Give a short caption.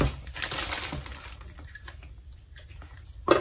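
Plastic wrapping rustles as a TIG welder and its bagged accessories are unpacked, with scattered clicks and knocks of parts being handled and fitted.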